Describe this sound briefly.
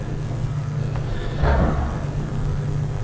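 Steady low background hum of the recording.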